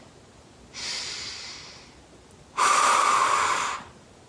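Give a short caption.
A woman forcefully blowing out breaths, as if blowing out birthday candles, to brace her core.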